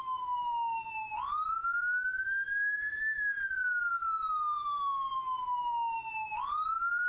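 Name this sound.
siren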